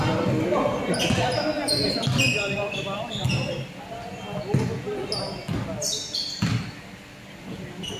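Basketball game play in an echoing gym: sneakers squeaking in short high-pitched chirps on the hardwood floor, a basketball bouncing with a few sharp thuds, and players' voices calling out.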